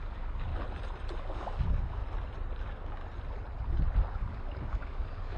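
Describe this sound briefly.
Wind buffeting the microphone: an uneven low rumble that swells a few times, over a steady rushing hiss.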